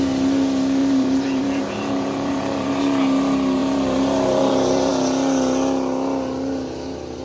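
Diesel pickup truck engine running at steady high revs under load, pulling a weighted sled. It holds one strained pitch, then fades away near the end.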